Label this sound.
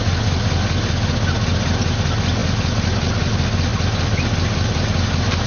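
truck engine; shovel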